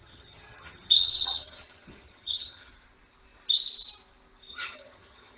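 A caged bird calling repeatedly: four or five short, high whistled calls, about a second or two apart.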